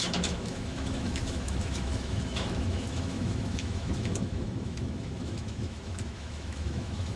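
Footsteps on a wet steel checker-plate footbridge, a few sharp steps near the start that grow fainter and sparser as the walkers move off. Under them, a steady low rumble and hiss of wind and light rain.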